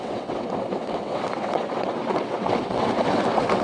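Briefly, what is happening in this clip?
Porsche Cayenne SUV coming down a loose gravel track, its tyres crunching and scattering stones, growing steadily louder as it nears and passes close.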